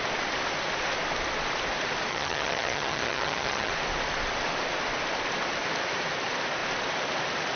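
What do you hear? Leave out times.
Small mountain stream cascading over rocks: a steady rush of running water.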